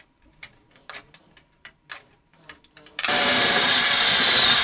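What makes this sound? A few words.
power drill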